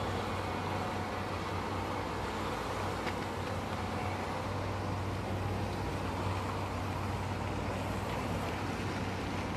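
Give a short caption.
Heavy diesel construction machinery running steadily, with a constant low engine drone.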